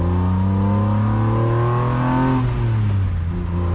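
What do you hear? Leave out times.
1996 BMW M3 E36's straight-six engine accelerating through the gears at part throttle, heard from inside the cabin.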